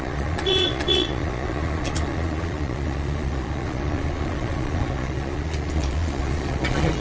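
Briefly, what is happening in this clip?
Truck engine running with a steady low rumble, heard from inside the cab.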